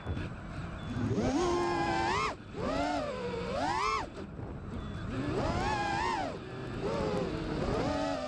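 GepRC Mark2 FPV quadcopter's brushless motors and propellers whining, the pitch rising and falling in repeated swells as the throttle is punched and eased through flips and dives. A rushing wind noise runs underneath.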